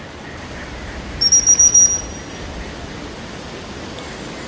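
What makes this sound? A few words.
dog whistle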